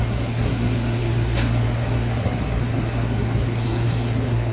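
Steady low machinery hum, with two short, high scraping zips as thin molybdenum EDM wire is drawn through the wire guide; the second zip, about 4 s in, falls in pitch.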